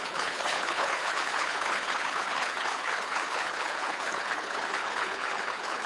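A large banquet-hall audience applauding, many hands clapping together. The applause starts suddenly.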